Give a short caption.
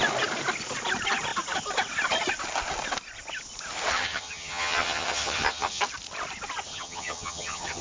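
A flock of chickens clucking busily and without a break.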